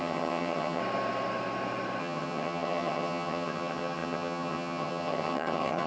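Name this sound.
handling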